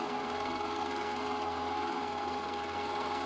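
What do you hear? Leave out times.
Film projector starting up.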